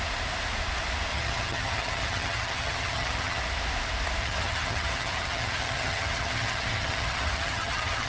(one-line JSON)
{"title": "Heaton Park, Newcastle upon Tyne, UK - Beech Trees in Heaton Park", "date": "2019-10-13 15:35:00", "description": "Walking Festival of Sound\n13 October 2019\nHollow Beech tree. Rain", "latitude": "54.98", "longitude": "-1.59", "altitude": "31", "timezone": "Europe/London"}